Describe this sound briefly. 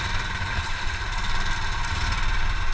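Motor-towing sled engine running steadily as it crawls through flooded swamp.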